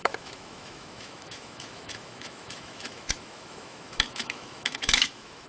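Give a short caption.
Irregular small clicks and taps of a screwdriver and hands working at screws on a battery charger's circuit board.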